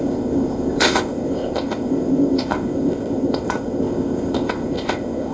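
Computer keyboard keys pressed one at a time, slow, scattered clicks with the sharpest about half a second in, over a steady low hum.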